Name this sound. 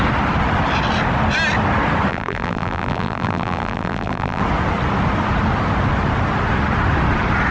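crow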